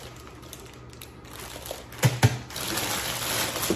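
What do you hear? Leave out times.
Clear plastic packaging bags crinkling and rustling as wrapped parts are handled and unwrapped.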